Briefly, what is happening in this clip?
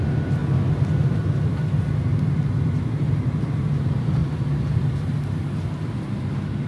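Steady low cabin rumble of a Boeing 737 taxiing after landing.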